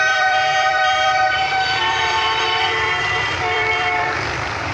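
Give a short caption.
Motorcycle engines running in a steady stream as a parade of motorcycles rides past.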